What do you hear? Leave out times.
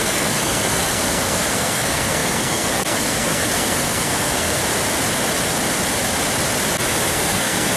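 Loud, steady rush of water pouring through the open crest gates of a dam spillway as floodwater is released from a full reservoir.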